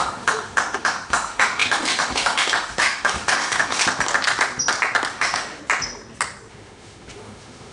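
A small crowd clapping in a sports hall after a table tennis point. The clapping starts sparse, quickly thickens and dies away about six seconds in, with a few short high squeaks among it.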